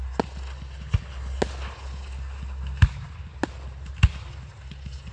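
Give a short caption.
Fireworks display.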